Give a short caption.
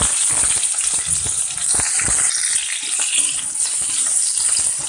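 Raw mango slices sizzling in hot mustard oil in a kadai.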